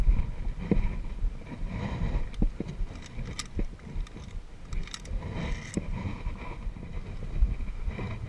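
Wind buffeting the camera microphone as a low uneven rumble, with scattered metallic clicks and clinks of via ferrata carabiners and gloved hands moving along the steel safety cable.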